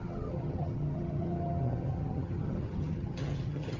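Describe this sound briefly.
MAN NM 243 city bus accelerating, heard from inside.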